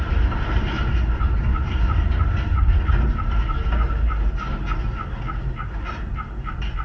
Utena, Lithuania, rusted wire
contact microphones on a rusty wire